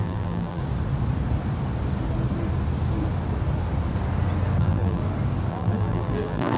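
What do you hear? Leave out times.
Four loud, sharp clattering knocks spaced irregularly over a steady low hum, typical of a stunt scooter hitting concrete.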